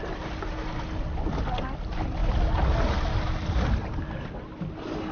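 Wind buffeting the microphone and choppy water slapping against a small boat's hull, over a steady low hum. The rumble is heaviest about halfway through.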